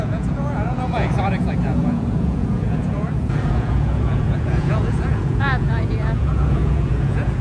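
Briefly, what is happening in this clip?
Performance car engines rumbling loudly as modified cars drive out one after another through a concrete parking garage, which adds echo. Onlookers' voices come and go over the engine noise.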